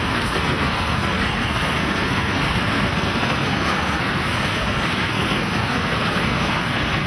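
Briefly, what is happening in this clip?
Fast-flowing river rushing past, a steady, dense noise of churning water.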